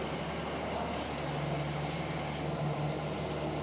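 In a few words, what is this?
vehicle engine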